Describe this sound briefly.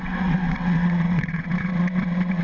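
Suzuki sport motorcycle's engine running hard at steady revs, with wind rushing past the bike-mounted microphone.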